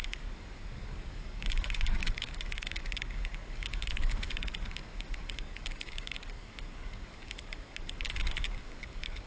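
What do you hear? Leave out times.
Fishing reel being worked while fighting a hooked striped bass.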